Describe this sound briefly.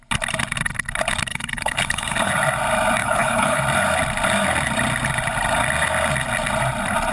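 Dirt bike engine running as the motocross bike is ridden, heard from a camera mounted on its front fender, mixed with a steady rush of noise. A few knocks come first.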